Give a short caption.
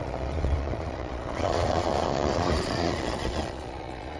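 Traxxas TRX-6 6x6 RC truck's electric motor and geared drivetrain whining steadily as it crawls over dirt, with three louder bursts of throttle.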